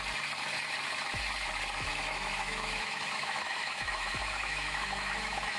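Chicken thighs frying in hot oil: a dense crackling sizzle that starts suddenly and keeps on steadily.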